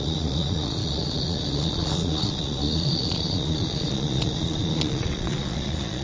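A chorus of crickets trilling steadily, high-pitched, with a second trill that starts and stops every second or so, over a low background rumble.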